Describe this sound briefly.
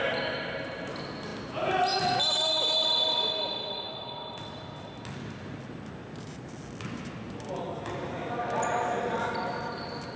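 Indoor basketball in a large echoing gym: the ball bouncing on the hardwood floor, many short high sneaker squeaks, and players shouting.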